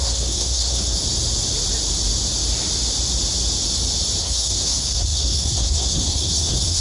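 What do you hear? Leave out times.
A chorus of cicadas keeping up a steady, unbroken high hiss.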